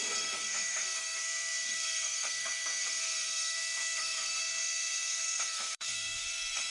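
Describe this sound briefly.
A jeweller's rotary engraving handpiece with a diamond flywheel cutter runs at a steady high whine, with light ticking as the wheel cuts diamond-cut facets into a pure gold bangle.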